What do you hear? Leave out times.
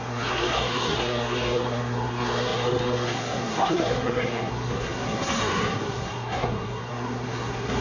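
Small electric drive motors of two beetleweight combat robots running as they drive and shove against each other.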